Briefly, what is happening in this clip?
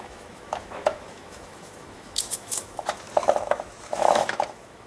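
Walnut pieces dropped by hand into a plastic food processor bowl onto dates.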